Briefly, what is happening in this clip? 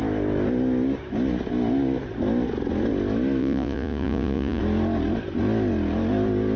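KTM 300 two-stroke dirt bike engine revving up and down under constantly changing throttle while climbing a rocky trail, its pitch rising and falling without pause.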